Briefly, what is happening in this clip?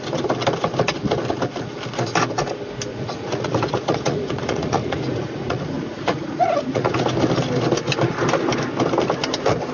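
Cured expanding foam being scraped and broken out of a fibreglass boat compartment: a long run of small scratching, crumbling and clicking sounds.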